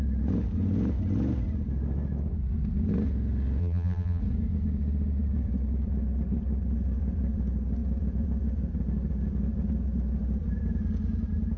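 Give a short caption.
Can-Am Outlander 1000 ATV's V-twin engine running steadily as it rides along a dirt trail.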